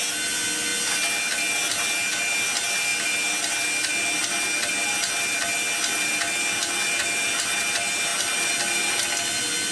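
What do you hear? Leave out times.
Reid surface grinder running, its grinding wheel spinning with a steady mechanical whir and a constant high whine.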